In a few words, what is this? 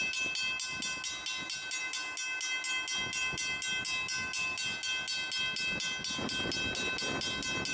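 crossing bell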